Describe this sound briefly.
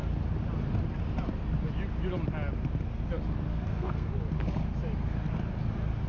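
Penny board wheels rolling over the wooden boardwalk planks: a steady low rumble, with voices of people nearby.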